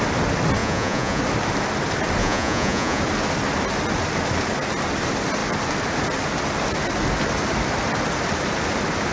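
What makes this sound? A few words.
rain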